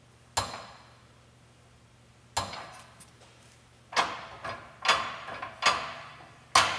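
John Deere planter row unit's steel parallel linkage arms clanking as the row unit is lifted and let drop: a series of single, sharp metal clanks, each ringing out briefly, coming faster from about halfway. There is no second clank, as the arms have no slop with the reamed-in flanged bushings.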